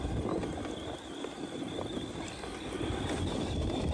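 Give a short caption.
Arrma Mojave 4S radio-controlled short-course truck driving and sliding through loose sand: a steady high-pitched whine over a gritty rushing noise, which swells several times.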